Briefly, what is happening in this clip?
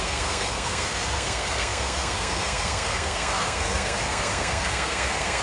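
Steady, even rush of running water in a koi pond, with a low rumble underneath.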